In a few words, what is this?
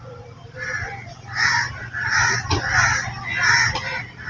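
bird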